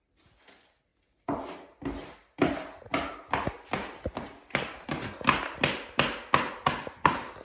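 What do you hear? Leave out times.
Hands and a plastic wallpaper smoother rubbing a spliced piece of wallpaper flat against the wall.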